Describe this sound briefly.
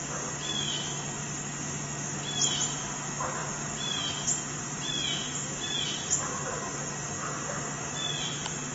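Woodland ambience: a steady high insect drone, with a bird calling over it in short falling chirps many times, often two in quick succession.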